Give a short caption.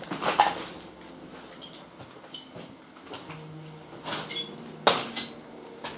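Scattered knocks and clinks of loose debris being stepped on or bumped, some with a brief glassy ring.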